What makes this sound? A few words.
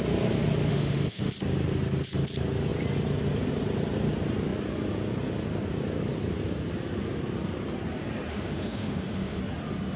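bird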